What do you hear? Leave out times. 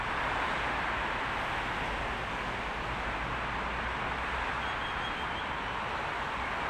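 Steady outdoor rail-yard and city background noise, with the low engine hum of a distant, slowly approaching diesel locomotive.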